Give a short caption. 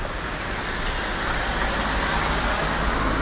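Road traffic on a city street.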